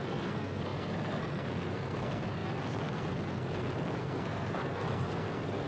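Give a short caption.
B-25 bombers' radial piston engines running steadily as the planes taxi.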